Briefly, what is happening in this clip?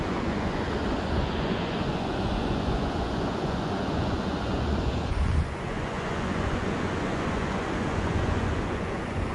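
Steady rush of a shallow mountain stream running over stones.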